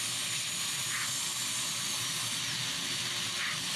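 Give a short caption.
High-speed dental drill with water spray cutting out amalgam fillings from a molar.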